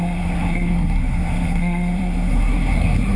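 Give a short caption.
Lamborghini Gallardo LP 570-4 Superleggera's V10 engine running while driving, its pitch rising and falling with throttle and gear changes.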